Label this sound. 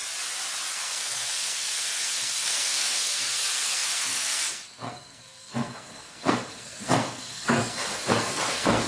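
steam locomotive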